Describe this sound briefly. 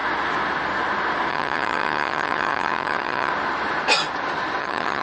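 Steady road and wind noise heard inside a moving car's cabin.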